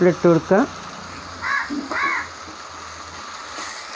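A voice speaks for about the first second, then two short caw-like calls come about two seconds in, over a faint steady sizzle of koorka stir-frying in the pan.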